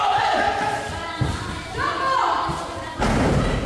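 A ball struck hard: one loud thud about three seconds in, echoing briefly under the court's metal roof, over players' shouts and chatter.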